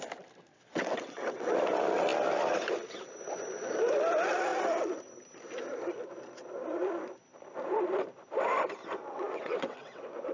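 RC4WD Trail Finder 2 scale rock crawler, a radio-controlled model, working over sandstone ledges. Its electric drive whines up and down in short spurts, mixed with tyres and chassis scraping and clicking on the rock.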